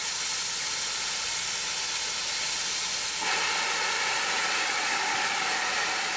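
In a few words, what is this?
steam locomotive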